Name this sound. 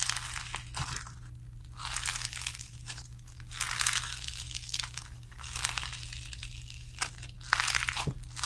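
slime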